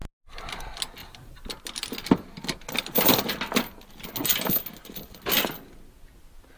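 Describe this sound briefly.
Steel tie-down chain rattling and clinking, with irregular metallic clanks against a wooden trailer deck as a chain binder is hooked on.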